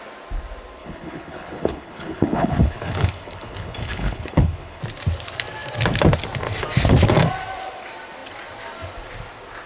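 Scattered knocks and thumps, several in a cluster through the middle with the loudest about seven seconds in, over faint voices and the echoing hum of a large indoor room.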